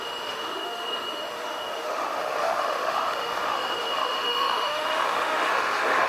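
16mm-scale garden-railway diesel-outline locomotive and tipper wagons running along the track, a steady mechanical running sound that grows louder as the train approaches and passes close by.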